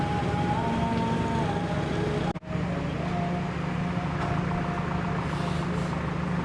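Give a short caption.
Steady low drone of the standing Kutojaya Selatan passenger train's diesel power idling.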